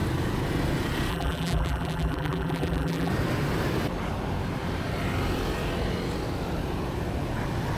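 Road traffic and wind rushing over the microphone of a bicycle moving through city traffic: a steady noisy rush with no distinct engine note, a little quieter from about halfway through.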